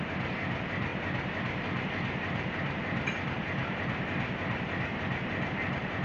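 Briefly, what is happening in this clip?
ALCo DL535 diesel-electric locomotive's engine idling steadily while it stands at a coach.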